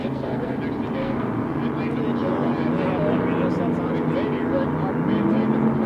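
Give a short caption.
Engines of Grand Prix class inboard racing hydroplanes droning across the lake as the boats run the course.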